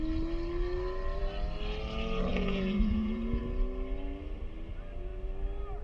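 A Lamborghini accelerating past and away up the road, its engine note climbing, dipping once about two and a half seconds in, then climbing again.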